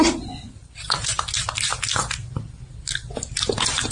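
A domestic cat's meow trailing off and falling in pitch, then a scatter of faint short clicks and crunches.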